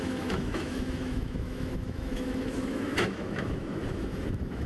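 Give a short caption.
Caterpillar 320D excavator's six-cylinder diesel engine running steadily under load while the bucket digs into breccia stone and gravel, with scattered knocks of stone on steel.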